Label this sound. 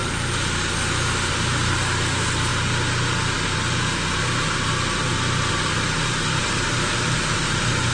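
car engine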